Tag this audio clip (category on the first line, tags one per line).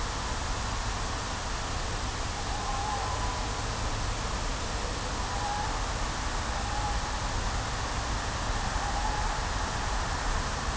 Soundscapes > Nature
meadow
natural-soundscape
phenological-recording